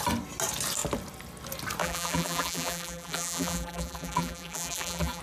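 A metal utensil stirring a thick, wet mixture of chicken, vegetables, gravy, sour cream and shredded cheese in a stainless steel mixing bowl, with irregular clinks and scrapes against the metal.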